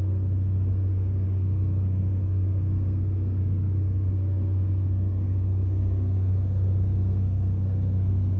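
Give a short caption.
Steady low drone of a small aircraft's engine heard from inside the cabin, running evenly at cruise.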